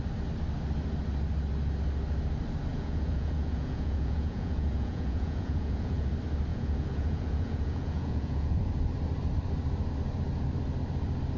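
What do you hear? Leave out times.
Steady low rumble of engine and tyre road noise heard from inside the cabin of a moving road vehicle at speed.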